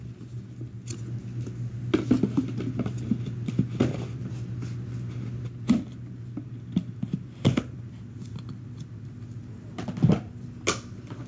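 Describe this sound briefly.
Plastic parts of a vacuum cleaner's dust canister being handled and taken apart.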